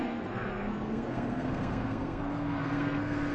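Street stock race cars' engines running as a pack laps a dirt speedway oval, with one engine note rising steadily as a car accelerates.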